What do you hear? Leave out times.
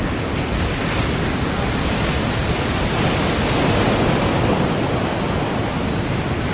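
Machine-made waves of an artificial surf pool breaking and rushing, with wind on the microphone.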